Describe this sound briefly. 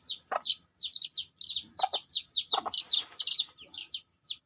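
Day-old chicks peeping rapidly.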